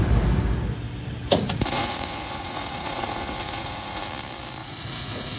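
MIG welder laying a weld bead on a steel bumper joint: a few sharp clicks as the arc strikes, then a steady crackling sizzle for about four seconds that stops abruptly.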